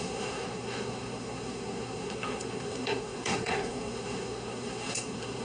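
A cooking spoon knocked twice in quick succession against the rim of a metal stock pot, with a few lighter ticks around it, over a steady low hum.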